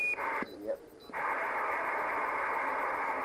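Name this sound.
CB radio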